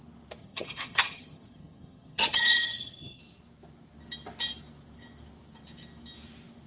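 Small metal parts clinking as they are handled, with one loud ringing metal clatter about two and a half seconds in, the sound of a piece of hardware being dropped, followed by a few lighter clinks.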